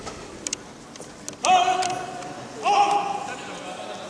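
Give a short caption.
Large sports hall between badminton rallies.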